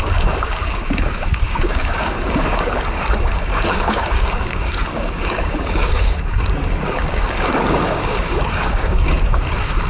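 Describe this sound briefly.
Wind buffeting the microphone over sea washing against rocks, an uneven surging noise with a constant low rumble.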